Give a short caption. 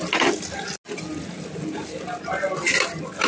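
Steel spoon stirring minced meat in an aluminium pressure cooker, clinking and scraping against the pot.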